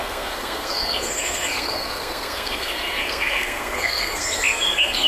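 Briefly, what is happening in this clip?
Birds chirping over a steady background hiss.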